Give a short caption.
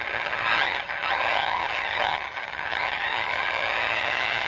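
Himoto Shootout 1/8-scale brushless electric RC buggy driving. Its brushless motor and drivetrain whine rises and falls in pitch as the throttle is worked, over a steady rush of tyres on a concrete floor.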